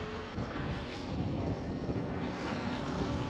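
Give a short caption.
Ford 8830 tractor's six-cylinder turbo diesel working under load, pulling a tine cultivator deep through the soil.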